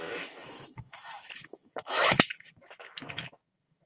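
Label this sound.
card packaging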